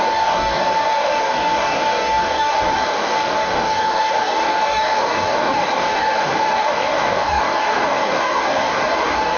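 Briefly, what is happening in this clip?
Heat gun blowing steadily, a rushing airflow with a steady fan whine, as it shrinks heat-shrink tubing over the soldered joints of an XT60 battery connector.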